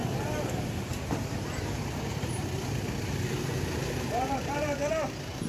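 Busy street ambience: a steady low rumble of vehicle traffic, with people's voices in the background and a voice calling out briefly near the end.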